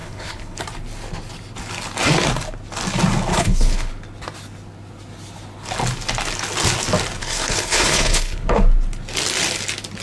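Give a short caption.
Crinkling and rustling of a clear plastic bag and cardboard packaging in irregular bursts, as a flexible mini tripod is unboxed and pulled out of its plastic bag.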